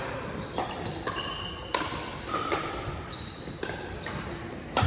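Pickleball paddles hitting a hard plastic pickleball during a rally, a string of sharp pocks at irregular intervals, the loudest about four and a half seconds in, each echoing in a large gym.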